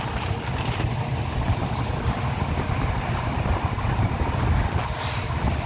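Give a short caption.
EMD diesel-electric locomotive hauling a passenger train, heard from an open coach window: a steady low engine drone under wheel and rail noise and rushing air as the train picks up speed.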